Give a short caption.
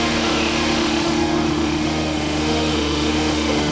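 The Yanmar diesel engine of a John Deere 2653A trim reel mower running steadily.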